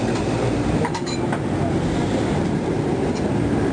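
Steady street traffic noise with a motor vehicle's engine running close by. A few light clinks of utensils against a bowl come about a second in.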